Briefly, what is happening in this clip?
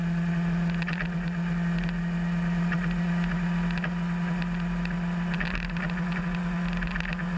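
VéloSoleX moped's small two-stroke engine running at full throttle, heard from on board as a steady high buzz.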